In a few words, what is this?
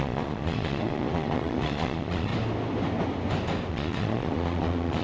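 train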